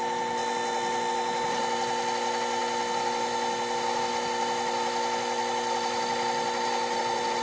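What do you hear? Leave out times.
Sherline mini lathe running with a steady whine from its motor and spindle while the tool turns down the outside diameter of an aluminum workpiece.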